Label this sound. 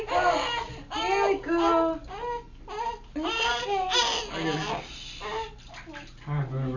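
baby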